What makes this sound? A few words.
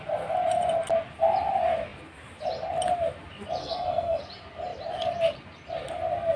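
dove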